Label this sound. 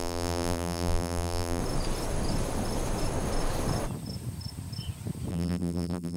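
cricket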